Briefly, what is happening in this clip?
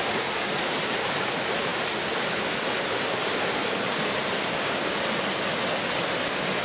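Small waterfall on a forest stream, water rushing and splashing over boulders into a shallow pool in a steady, even rush.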